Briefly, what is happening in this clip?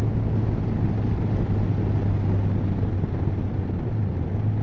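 Motorcycle engine running at a steady cruising speed, with wind and road noise at the bike-mounted camera.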